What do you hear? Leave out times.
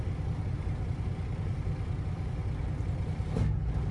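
Semi truck's diesel engine idling steadily, heard from inside the cab.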